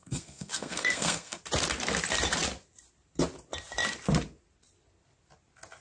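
Plastic grocery bags rustling as items are pulled out and handled during unpacking, with a few knocks a little after three and around four seconds in as things are set down.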